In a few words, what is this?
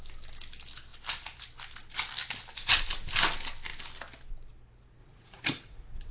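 card pack wrapper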